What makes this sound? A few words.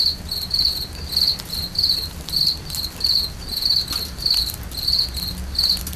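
cricket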